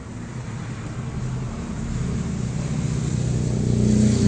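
A motor vehicle's engine approaching, its low hum growing steadily louder toward the end.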